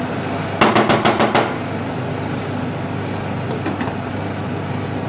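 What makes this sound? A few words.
spatula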